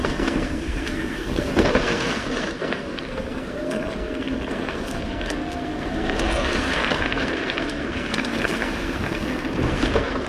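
Bicycle riding over a sandy dirt trail: tyre noise and wind rumble on the microphone, with scattered small clicks and rattles. A faint thin whine runs through the middle.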